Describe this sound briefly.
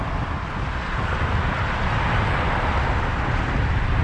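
Wind buffeting the microphone of a camera riding on a moving bicycle, a steady low rumble.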